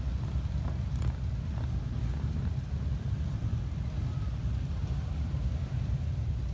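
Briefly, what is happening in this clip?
Steady low rumble of many large touring motorcycles with riders aboard, lined up along the street, mixed with traffic.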